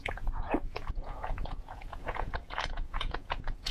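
A person chewing a mouthful of food close to the microphone: a quick, irregular run of clicking and smacking mouth sounds.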